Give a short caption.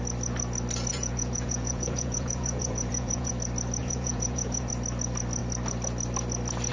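A cricket chirping steadily in a fast, even pulse over a steady low hum.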